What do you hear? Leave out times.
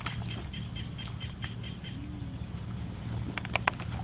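Hands groping and squelching in shallow mud and water.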